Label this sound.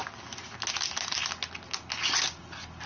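packaging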